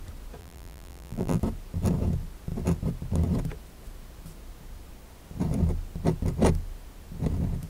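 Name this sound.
pencil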